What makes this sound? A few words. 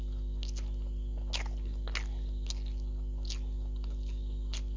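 mains hum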